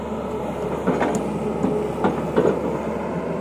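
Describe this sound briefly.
Tata Hitachi EX200LC crawler excavator working: its engine runs steadily with a faint wavering whine.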